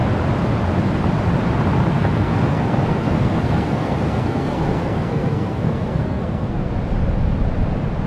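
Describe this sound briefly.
Rough, stormy sea.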